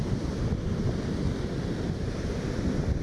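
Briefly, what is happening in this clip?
Ocean surf breaking and washing up a sandy beach.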